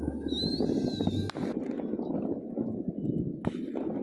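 Crunching footsteps on packed snow. A brief high squeal comes about half a second in, and sharp cracks come about one and a half seconds in and again near the end.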